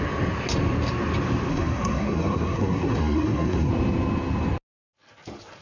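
Steady low rumble of a motor vehicle running close by, with a single sharp click a little under half a second in. The sound stops abruptly about four and a half seconds in.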